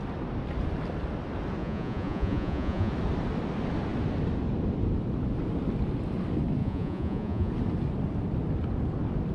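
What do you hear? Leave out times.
Ocean surf washing over shallow sand, with waves breaking offshore and wind buffeting the microphone.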